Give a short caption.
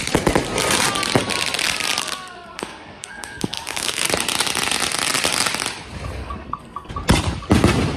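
Consumer fireworks.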